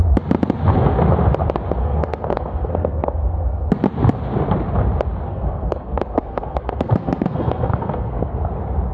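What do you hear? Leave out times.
Professional aerial fireworks display: shells bursting one after another with many sharp bangs over a continuous rumble.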